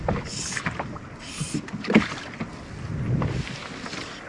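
Choppy water lapping and slapping against the hull of a small drifting boat, with a few sharp knocks and short hissing swishes.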